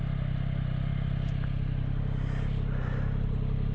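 Yamaha MT-09 SP's three-cylinder engine idling steadily, an even low rumble.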